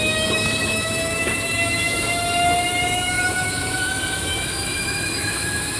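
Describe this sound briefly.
ES2G 'Lastochka' (Siemens Desiro) electric train pulling away.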